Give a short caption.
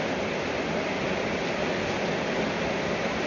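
Steady rain falling and splashing on a wet concrete yard and the leaves of potted plants.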